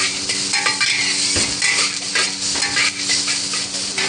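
A metal ladle scraping and clanking against a wok as vegetables are stir-fried, with steady sizzling underneath. Sharp, briefly ringing strokes come about every half second over a steady low hum.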